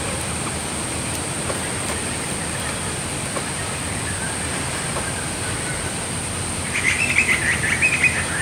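Young butcherbird giving a short burst of rapid chattering calls, then a quicker run of higher, evenly repeated notes near the end. A steady high hiss runs underneath.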